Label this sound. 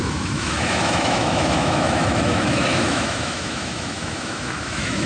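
sea waves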